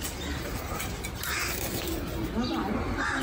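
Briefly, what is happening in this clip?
Crows cawing several times in short, raspy calls.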